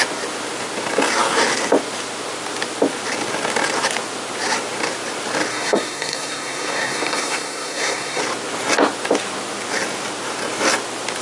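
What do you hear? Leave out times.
A flex-nib fountain pen writing on cheap copier paper: faint scratching of the nib across the paper, broken by a scattering of short sharp ticks as the nib touches down and lifts off.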